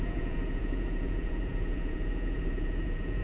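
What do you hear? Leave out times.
Bell 206L LongRanger II helicopter in cruise flight, heard inside the cockpit: a steady, loud drone of rotor and turbine with two constant high-pitched whines above it.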